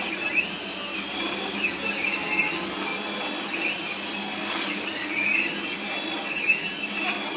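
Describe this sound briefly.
The motors of an automatic sugar painting machine drive the syrup-dispensing head across the plate, making a whine that keeps sliding up and down in pitch as the head speeds up, slows and turns. A steady low hum runs beneath it.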